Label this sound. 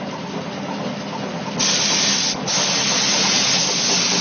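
spray gun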